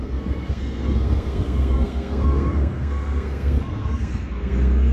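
Backup alarm of a reversing construction vehicle, beeping steadily about twice a second, over a low rumble.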